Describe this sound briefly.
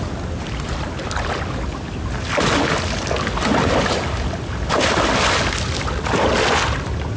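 Water splashing and sloshing as a man wades in a shallow river and gropes through a cast net by hand.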